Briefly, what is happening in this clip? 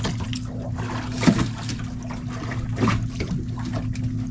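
Water lapping and slapping against the hull of a small boat, in many short irregular splashes with a few louder slaps, over a steady low hum.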